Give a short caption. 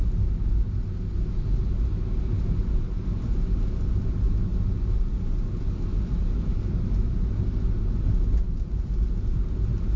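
Car driving along, a steady low rumble of engine and tyre noise picked up by the vehicle-mounted camera.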